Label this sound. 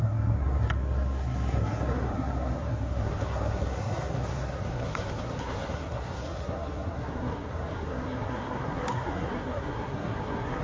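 ambient noise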